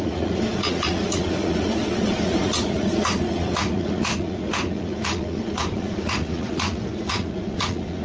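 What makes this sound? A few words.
blacksmith hammer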